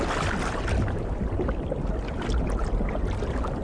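Underwater water ambience: a steady low rumble of moving water with scattered faint crackles and gurgles.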